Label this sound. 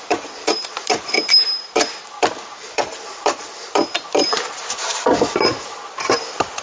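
hatchet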